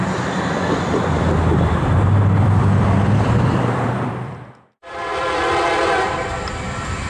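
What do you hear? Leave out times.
A freight train's diesel locomotive air horn sounds several chords in long, long, short, long blasts, the last one dropping in pitch as the locomotive passes.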